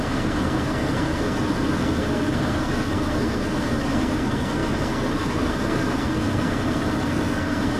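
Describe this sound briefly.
Steady low hum and rumble of a Tosaden streetcar, heard from inside the car, even throughout with no squeals or clicks.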